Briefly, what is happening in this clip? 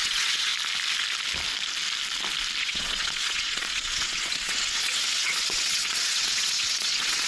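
Grouse meat frying in fat in a cast-iron skillet over a campfire: a steady sizzle with small pops and crackles scattered through it.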